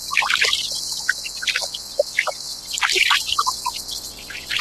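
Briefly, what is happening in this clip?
Small waves lapping and gurgling against a kayak's hull in irregular little splashes and drips.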